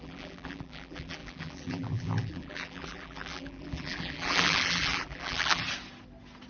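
Polystyrene foam packing insert rubbing and scraping against the cardboard box as it is pulled out, with a loud stretch of scraping about four and a half seconds in and a few sharp scrapes just after.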